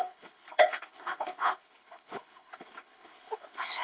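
Hens clucking in short calls, several in the first two seconds and another near the end.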